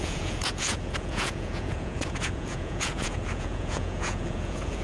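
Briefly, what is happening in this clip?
Hand work on a car door's trim and frame seals: scattered scrapes and rustles with a few sharp clicks, over a steady low hum.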